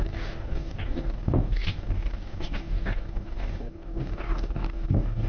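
Hand-stitching a coat: needle and thread drawn through heavy suiting fabric, with soft scattered rustles and ticks of the cloth being handled, over a faint steady hum.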